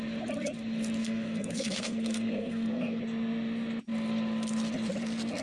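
Blue masking tape being peeled off a painted bowling pin by hand, with short crackling rips about one and a half seconds in and again around four and a half seconds in. A steady low hum sounds underneath throughout and is the loudest sound.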